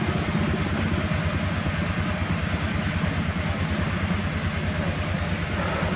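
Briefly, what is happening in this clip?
A steady low engine drone.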